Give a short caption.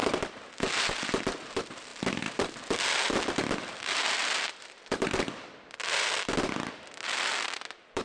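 Aerial fireworks going off in rapid succession: dense, sharp bangs of bursting shells with hissing and crackling between them.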